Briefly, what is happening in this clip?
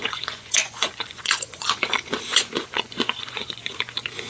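Close-up chewing of a crispy baked pizza crust: irregular, rapid crunches as the crust breaks between the teeth.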